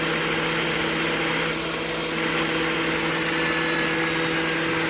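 MrCool DIY mini-split outdoor unit's compressor running in cooling mode, a steady hum, as it draws R-410A refrigerant in from the charging tank.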